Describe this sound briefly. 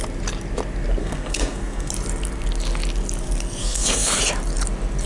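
Close-miked eating sounds: biting into and chewing fried chicken wings coated in BBQ sauce, with scattered crunches and mouth clicks. A steady low hum runs underneath.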